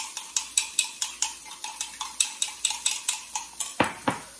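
A metal fork beating eggs in a cup, a fast run of clinking strokes about five a second, then two louder knocks near the end as the whisking stops.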